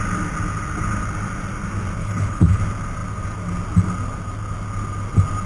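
A boat engine running steadily at low revs, with three dull knocks about a second and a half apart.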